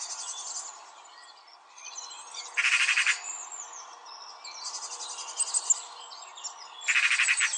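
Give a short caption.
Birds chirping and singing.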